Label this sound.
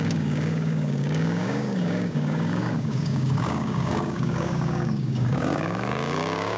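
truck engine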